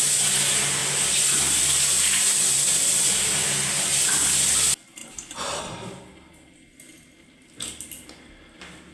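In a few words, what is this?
water tap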